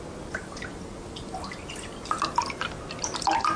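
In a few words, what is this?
liquid pouring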